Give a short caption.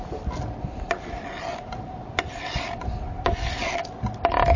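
A knife blade scraping across a wooden cutting board, pushing cut cranberries into an enamel basin, with several sharp taps and short rasping scrapes.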